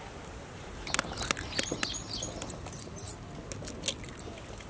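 Hard-boiled eggshells being cracked and peeled by hand over a glass bowl: a run of small crackles and clicks, busiest about a second in, with bits of shell ticking into the bowl.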